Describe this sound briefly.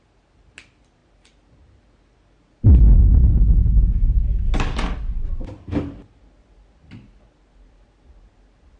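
A few faint sharp snips of small scissors.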